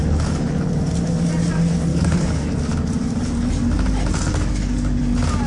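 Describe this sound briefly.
Bus diesel engine and drivetrain heard from inside the passenger saloon while driving, a steady drone whose pitch shifts with road speed and gear.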